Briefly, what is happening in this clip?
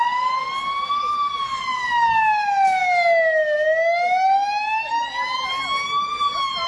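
Fire engine siren wailing.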